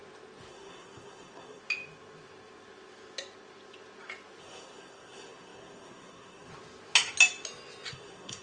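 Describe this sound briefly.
Small clinks of a stainless steel jigger and cocktail shaker being handled as syrup is measured into the shaker.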